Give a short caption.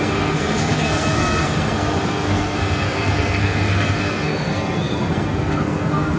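Three-head CNC router's spindles running and milling acrylic sheet: a steady machine whine with the noise of the cutting bits, unchanging throughout.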